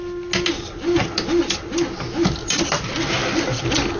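Small metallic clicks and taps of a hex key turning the endstop's mounting bolt, then one sharp click near the middle. After that comes a short sliding rattle as the printer's heated bed is pushed along its rails. Under the first half runs a low cooing tone repeated about three times a second, which fades out.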